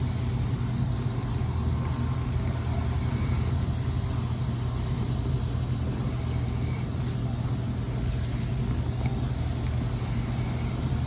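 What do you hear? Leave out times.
Domestic cat purring steadily, a continuous low rumble, with a steady high-pitched drone behind it.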